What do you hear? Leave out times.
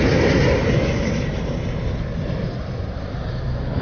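F-35 Lightning II fighter jet flying overhead, its single turbofan engine giving a loud, steady rumble.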